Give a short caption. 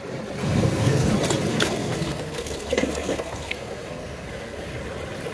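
Small sea waves washing and breaking among shoreline boulders.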